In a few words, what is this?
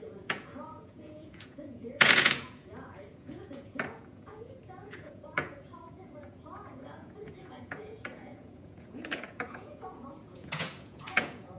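dominoes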